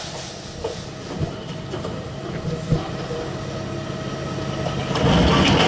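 Greyhound track's mechanical hare running along its rail: a low, steady rumble that grows suddenly loud about four and a half seconds in as the lure sweeps past the starting traps and the traps open.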